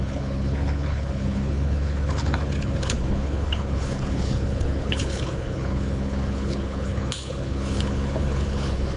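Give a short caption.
Small boat engine running steadily at low revs, a constant low hum.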